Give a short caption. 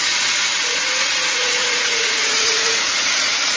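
Sliced green beans and pork sizzling in a hot nonstick wok, a steady frying hiss.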